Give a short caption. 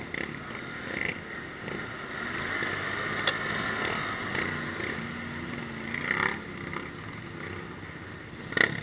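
ATV engine running at low speed as the quad wades through a muddy water hole.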